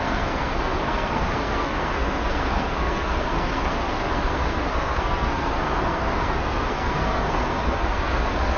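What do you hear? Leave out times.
Flowing river water rushing steadily over rocks.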